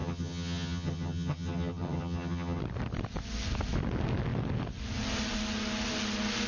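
FPV quadcopter's motors and propellers humming steadily, heard through the onboard camera's microphone. For the first five seconds the hum is swamped by rough, crackling wind buffeting on the microphone, then the steady hum comes back.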